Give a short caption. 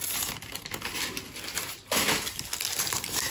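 Brown paper wrapping crinkling and rustling as hands handle it and tear it away from a potted orchid.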